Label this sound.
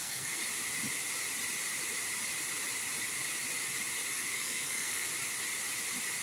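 dam spillway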